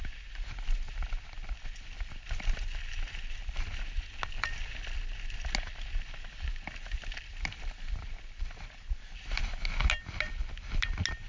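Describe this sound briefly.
Mountain bike riding fast downhill on a dirt trail: wind rumbling on the camera's microphone over the tyres on dirt and the bike rattling over bumps.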